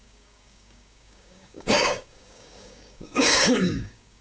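A man coughing twice, a sharp cough about two seconds in and a louder, longer one about a second and a half later.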